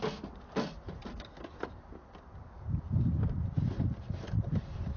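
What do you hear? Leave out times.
Scattered clicks, taps and rattles of cables and hardware being handled inside a plastic electrical enclosure.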